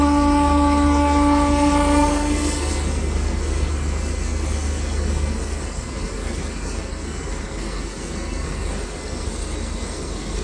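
A locomotive horn sounds one steady tone that stops about two and a half seconds in, over the low rumble of a passenger train's coaches rolling past on the next track. The rolling rumble continues, a little quieter in the second half.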